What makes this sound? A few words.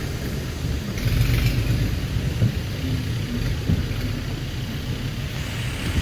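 jeep engine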